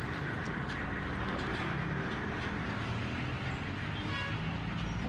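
Steady rumble of a running motor-vehicle engine, with a few faint clicks and a quick run of ticks about four and a half seconds in.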